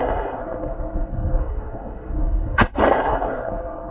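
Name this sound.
pistol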